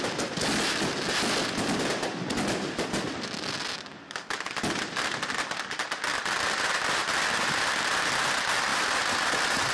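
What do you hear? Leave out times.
Finale barrage of 1.3G display fireworks: aerial shells bursting in rapid, continuous succession, very loud.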